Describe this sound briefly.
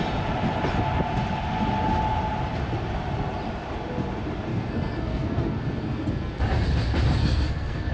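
Indian express passenger train running after pulling out of a station: steady wheel-on-rail rumble and running noise.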